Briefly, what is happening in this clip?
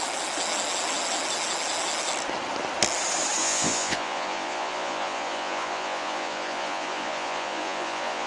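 Steady rush of stream water flowing over riffles.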